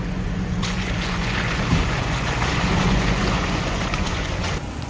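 Toyota 4x4 driving slowly on a dirt trail. Its engine runs with a steady low drone, with a few light knocks, and eases off shortly before the end.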